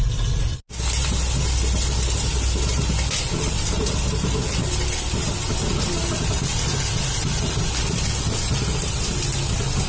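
Stuffed bitter gourds frying gently in oil in a pan on a low flame, a steady soft sizzle. The sound breaks off for an instant about half a second in.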